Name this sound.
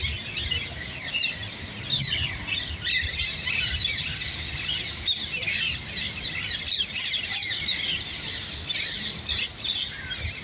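birds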